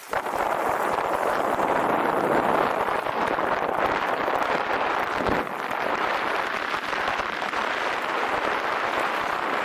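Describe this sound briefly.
Steady rushing and rattling of a bicycle descending a rough mountain track: tyre and frame noise mixed with wind on the camera microphone, with a few short knocks from bumps.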